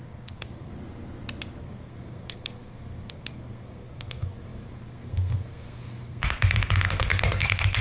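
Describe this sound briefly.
Aula F75 mechanical keyboard being typed on.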